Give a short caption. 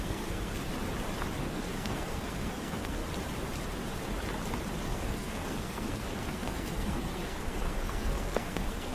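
Steady rain falling: an even hiss with scattered louder drops ticking through it.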